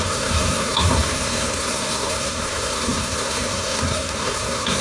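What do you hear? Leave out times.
Chicken curry cooking in a pot with a steady sizzling hiss, while a wooden spatula stirs it, knocking sharply against the pot a dozen or so times at irregular moments.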